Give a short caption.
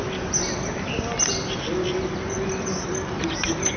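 Small birds chirping now and then over a steady outdoor background noise, with a few sharp clicks.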